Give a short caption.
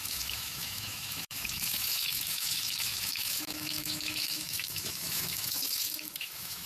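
Coated prawn-stuffed chilli cutlets sizzling as they shallow-fry in hot oil in a pan, with occasional clicks of a metal spatula turning them.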